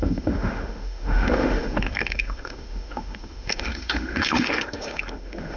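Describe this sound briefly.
Sea water sloshing and splashing around a GoPro Hero 4 in its waterproof housing as it dips in and out of the water at a boat's hull, with irregular surges and several sharp knocks.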